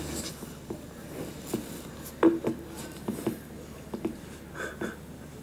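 A few soft taps and clicks over a low steady hum, clustered in the middle of the stretch.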